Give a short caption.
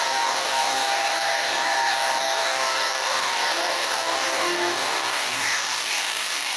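Angle grinder running without a break, its disc cutting through the cast resin of a bust along a marked line. The whine shifts in pitch now and then.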